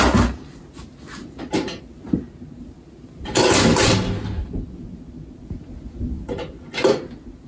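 Pop-up toaster's lever pushed down with a loud metallic clack a little under four seconds in, followed by a short sharp click near the end, among small handling noises.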